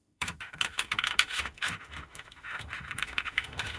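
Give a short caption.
LEGO Technic plastic parts handled and pressed together by hand.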